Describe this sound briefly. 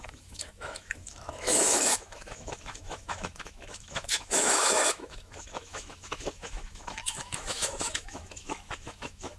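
Close-miked eating of soup noodles.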